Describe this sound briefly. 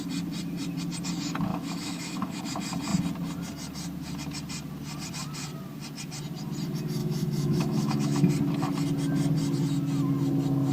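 Blue tits shifting about inside the nest box: a dry, uneven scratching and rustling of claws and bodies on the moss and nest lining, made of many short scratches.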